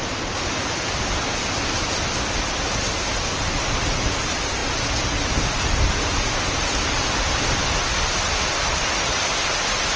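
Rain and wind at sea: a steady, even hiss of heavy rain, with low gusts of wind swelling about halfway through.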